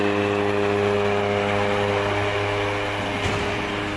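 Electric motor of a ride-on helicopter exhibit humming steadily at one pitch, slowly getting quieter.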